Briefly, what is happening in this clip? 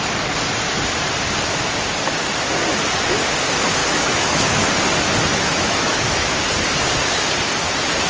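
Heavy rain pouring down in a thunderstorm, a steady, even hiss.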